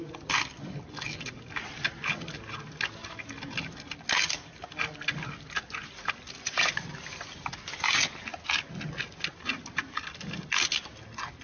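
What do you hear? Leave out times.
Giant panda biting and chewing bamboo: irregular crunching.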